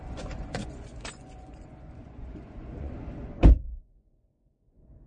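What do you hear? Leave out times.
Small clicks and movement inside a parked car's cabin.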